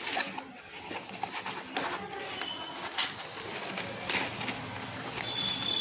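Cardboard shipping box being pulled and torn open by hand: faint rustling of the flaps with a few sharp crackles of the cardboard.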